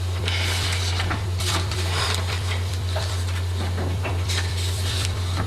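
Soft rustling and light handling of paper sheets in a small room, with a steady low hum underneath.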